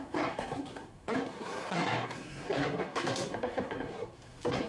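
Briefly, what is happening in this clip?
Metal XY axis table being handled and lifted out of a wooden crate: irregular knocks and clunks of metal against wood.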